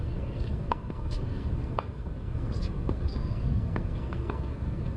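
Tennis court between points: scattered light taps and clicks, two sharper ones about a second and one and a half seconds in, over a steady low rumble, with faint voices.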